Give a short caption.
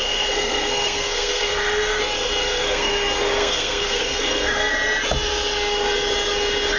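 AGARO Extreme handheld wet-and-dry car vacuum cleaner running at full speed, its motor giving a steady whine over the rush of air, as it sucks dirt off a car floor mat.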